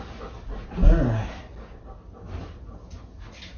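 A Golden Retriever gives one short vocal sound, falling in pitch, about a second in. Before it, a towel rubs softly over the dog's damp coat.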